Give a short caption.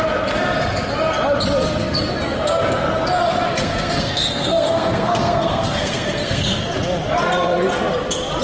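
A basketball bouncing on a gym's hardwood court during play, with players and spectators calling out. The sound echoes in the large hall.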